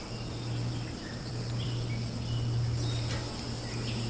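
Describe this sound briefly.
Steady high-pitched insect chorus over a low continuous hum that swells and fades, with scattered faint chirps and a few sharp clicks.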